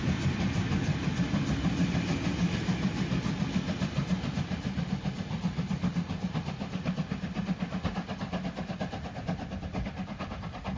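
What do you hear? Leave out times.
Class 52.80 steam locomotive 52 8154-8, a two-cylinder 2-10-0, working hard as it pulls its train away.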